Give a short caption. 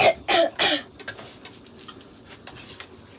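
Metal spoons clicking and scraping on plates as several people eat.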